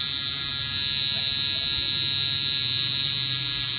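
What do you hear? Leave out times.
Cosmetic tattoo (permanent makeup) pen running: a steady, high-pitched motor buzz whose tone shifts slightly a few times as it works.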